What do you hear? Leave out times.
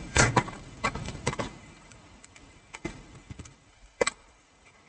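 Plastic housing of a VTech RM7764HD baby monitor parent unit being handled and snapped together.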